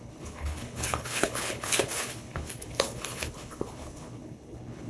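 Silicone spatula stirring a wet egg-and-butter mixture in a plastic mixing bowl: soft, irregular scrapes and taps against the sides of the bowl.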